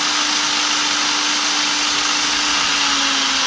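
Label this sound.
electric drill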